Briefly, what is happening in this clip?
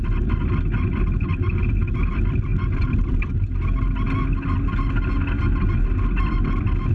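Fiat Palio rally car's engine running hard at high revs, heard from inside the cabin while driving on a gravel stage road, mixed with road and tyre noise.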